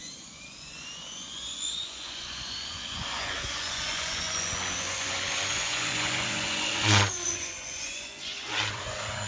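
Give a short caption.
Align T-Rex 500X electric RC helicopter spooling up.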